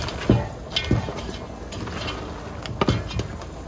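Snow crab legs being stirred with a wooden spoon in a heavy iron pot: the shells clatter and knock against each other and the pot in several sharp, separate knocks, with a close group of them about three seconds in.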